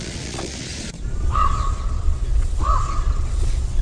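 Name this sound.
crow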